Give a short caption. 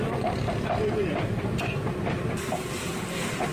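Cooking sounds.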